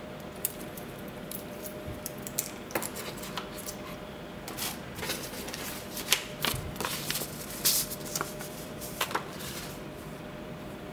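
Hands handling a steel-and-wood watch bracelet, a cardboard box and paper cards: a run of small clicks, taps and rustles that is busiest from about four to nine seconds in and dies away near the end.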